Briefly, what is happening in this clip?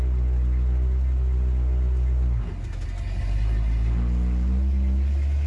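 Dodge 383 big-block V8 in a 1970 Dodge D100 pickup running under way, heard from inside the cab as a steady low drone.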